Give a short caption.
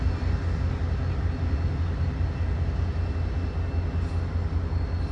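Diesel engine of Norfolk Southern locomotive NS 9833 running with a steady low drone as the locomotive moves away, slowly fading.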